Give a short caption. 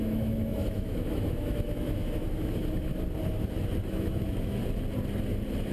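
Turbocharged Mazda Miata's four-cylinder engine running hard on track, heard from inside the cabin over wind and road noise. The engine note climbs slowly through long pulls.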